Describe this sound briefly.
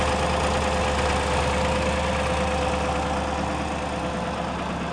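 Ford 7.3-litre Power Stroke turbo-diesel V8 in a 2003 E350 idling steadily with the engine still cold, soon after a cold start at about −16 °C with the block heater plugged in for under an hour.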